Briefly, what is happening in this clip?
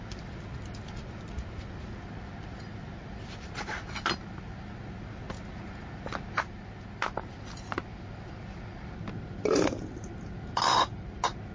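Kitchen food-prep sounds over a steady low hum.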